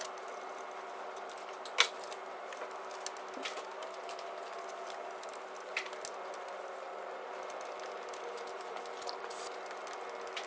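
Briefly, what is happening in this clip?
Small metallic clicks, taps and scrapes of hand tools and metal fittings as the 10mm nuts on the air-con pipes are undone and the pipes are worked out of the condenser, over a faint steady hum. The clicks are scattered.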